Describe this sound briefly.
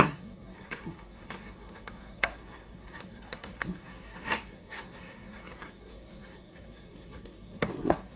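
Stiff paper petals rustling, crinkling and tapping as they are handled and glued into a large paper flower with a mini hot glue gun: scattered clicks and rustles.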